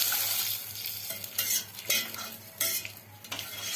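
Water hitting hot fried onions and oil in a stainless-steel pot hisses loudly and dies down about a second in; a metal spoon then stirs the pot, knocking against the steel several times over a fainter sizzle.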